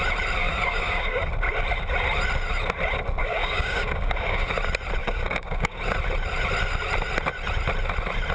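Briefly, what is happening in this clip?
Onboard sound of a Traxxas Bandit RC buggy with a brushless motor running flat out over dirt and gravel: a loud, continuous rush and rattle of motor, drivetrain and tyres on the ground, broken by many small knocks from bumps.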